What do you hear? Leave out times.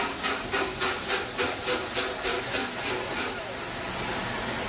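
LMS Princess Coronation Pacific 6233 Duchess of Sutherland pulling away with its train.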